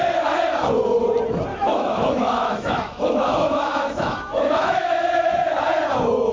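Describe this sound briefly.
A large group of soldiers chanting and shouting a battalion yell in unison, loud voices rising and falling in a sung cadence with brief breaks.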